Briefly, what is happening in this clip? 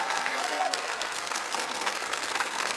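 Studio audience applauding steadily.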